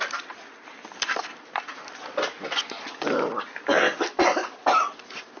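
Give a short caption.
Magyar Vizsla dogs play-fighting with puppies on a rug.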